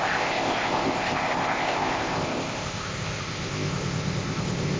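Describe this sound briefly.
Diesel-electric locomotive hauling passenger coaches.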